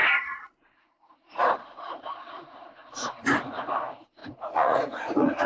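A dog barking several times in short, irregular bursts.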